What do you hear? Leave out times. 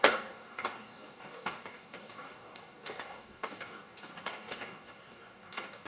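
Checker pieces clacking down on a wooden checkers board.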